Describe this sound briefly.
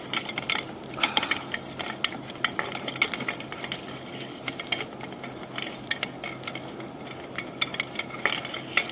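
Sewer inspection camera being pushed slowly along a pipe: irregular clicking and scraping from the push cable and camera head over a steady hiss.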